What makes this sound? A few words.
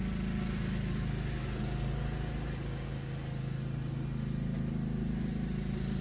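lawn tractor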